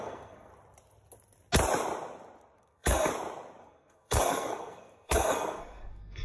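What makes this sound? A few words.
handgun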